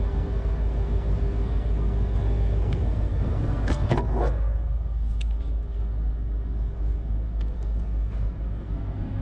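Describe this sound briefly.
Regional train's steady low rumble with a faint continuous hum.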